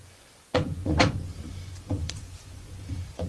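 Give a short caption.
Freshly threaded lathe chuck backplate being screwed by hand onto the threaded spindle nose of a Dunford Viceroy lathe.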